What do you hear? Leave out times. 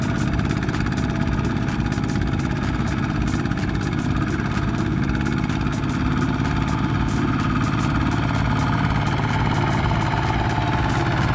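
Two-wheel walking tractor's single-cylinder diesel engine chugging steadily under load as it hauls a loaded trailer through deep mud.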